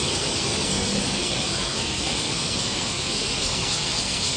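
Steady high-pitched hiss of a summer cicada chorus over a low background rumble.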